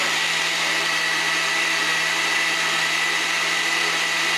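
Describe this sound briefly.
Countertop blender running steadily, blending orange juice and ice.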